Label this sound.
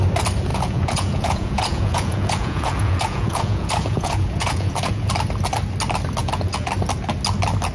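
horse hooves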